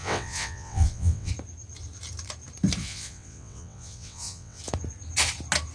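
Small scissors snipping the tough stem bases off oyster mushroom clusters, with faint irregular clicks and rustles as the mushrooms are handled and dropped into a plastic basket. Two sharper snips come close together near the end.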